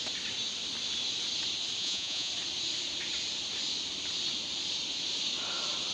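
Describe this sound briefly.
Steady, unbroken chorus of insects.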